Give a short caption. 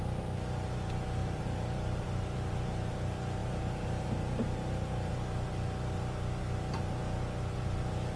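An engine running steadily at a constant speed, a low drone that does not change, with a few faint taps.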